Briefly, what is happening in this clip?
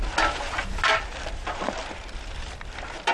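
Aluminium drink cans clinking and crunching as they are picked out of rubbish and dropped into a plastic sack, with plastic rustling and crackling between. About five sharp knocks.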